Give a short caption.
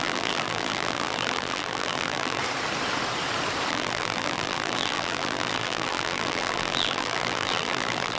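Babbling stream running steadily.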